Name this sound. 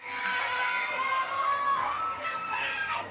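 cheer squad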